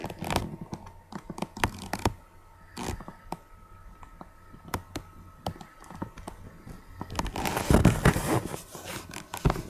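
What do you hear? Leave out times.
Close handling noise from a sheet of paper being held and moved against the microphone: irregular knocks, scrapes and rustling.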